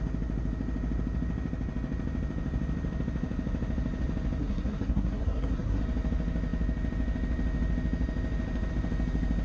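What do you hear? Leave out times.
Helicopter in flight, heard from inside the cabin: a loud, steady rumble of rotor and engine with a constant whine at a few pitches over it.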